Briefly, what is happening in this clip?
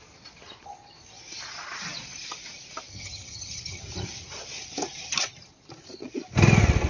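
A few light clicks and knocks as luggage straps are handled on a motorcycle.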